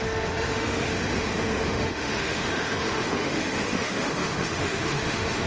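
Freight train of empty potash covered hopper cars passing close at speed: a loud, steady rumble and clatter of steel wheels on the rails, with a faint steady whine over it.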